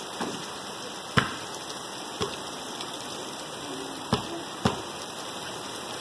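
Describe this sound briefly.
Heavy rain falling steadily on concrete, with the sharp thuds of a basketball bouncing on the wet driveway, about nine at irregular intervals.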